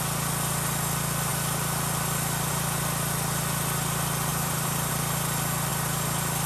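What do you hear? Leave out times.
A homemade sawmill's small engine running steadily at an even speed, with no change in pitch or loudness.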